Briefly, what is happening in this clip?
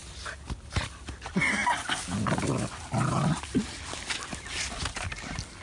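Puppies playing rough over a ball.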